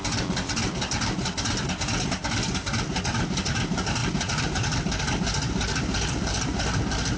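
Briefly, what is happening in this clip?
Nine-cylinder radial engine of a Grumman J2F Duck amphibian biplane running on the ground.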